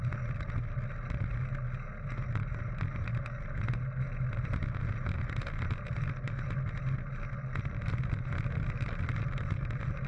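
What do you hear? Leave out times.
Mountain bike riding over a dirt trail: a steady rush of wind on the action camera's microphone and a rumble from the tyres.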